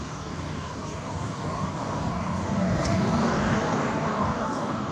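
Engine noise of a passing motor vehicle, a steady rumble that swells about three seconds in and then eases off.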